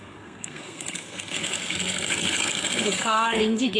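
Sewing machine stitching fabric: it starts about half a second in and runs with a rapid, even stitching rattle that grows louder as it goes. A woman's voice comes in near the end.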